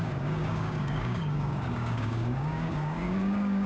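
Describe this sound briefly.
Rally car engine heard from inside the cockpit at racing speed, over road and tyre noise.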